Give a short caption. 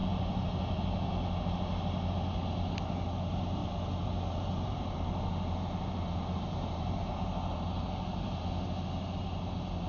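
New Holland self-propelled forage harvester with an IVECO FPT engine running under load, chopping maize for silage: a steady drone that slowly fades as the machine moves away.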